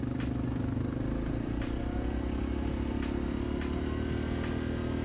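Yamaha Grizzly ATV's single-cylinder four-stroke engine running under way on a gravel road, its pitch climbing slowly as it gathers speed. A light tick repeats about every second and a half.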